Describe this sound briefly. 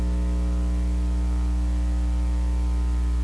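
Steady electrical mains hum with a stack of evenly spaced overtones.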